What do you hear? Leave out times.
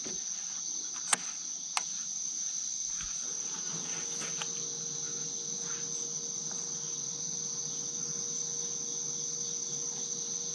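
Steady, high-pitched chorus of insects from the lakeside vegetation.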